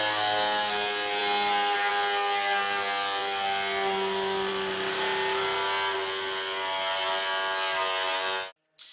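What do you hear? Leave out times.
Angle grinder with a thin cut-off wheel slicing through a sheet-steel roof panel, a loud high whine with a gritty edge.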